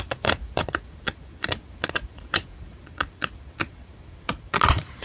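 Sheets of a Craft Smith paper pad being flipped one at a time, each page giving a sharp flick in an irregular run of about two to four a second. About four and a half seconds in there is a louder rustle and knock.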